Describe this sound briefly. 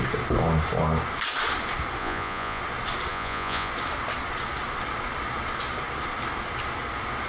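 Small clicks and taps of clear plastic card holders being handled, over a faint steady hum.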